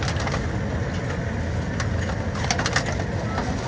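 Outdoor market background with a steady low hum and crowd noise, broken by a few sharp clicks and crinkles of plastic food boxes and bags being handled: once near the start and in a quick cluster about three seconds in.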